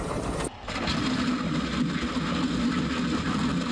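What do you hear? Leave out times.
Tractor engine running under load while a land plane drags crushed gravel, the stone grinding and rattling continuously.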